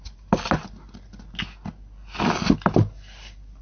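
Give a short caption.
Close-up chewing and crunching of food, in irregular bursts, with a few short sharp clicks in between.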